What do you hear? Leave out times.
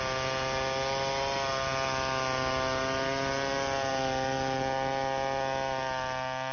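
Stihl 070 two-stroke chainsaw running hard under load, ripping lengthwise along a log. The engine note stays steady with a slight waver.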